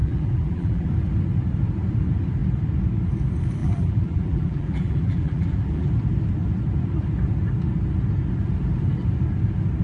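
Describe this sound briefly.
Airliner cabin noise in flight: the steady, even rumble of the jet engines and airflow heard from inside the cabin, with a faint hum above it.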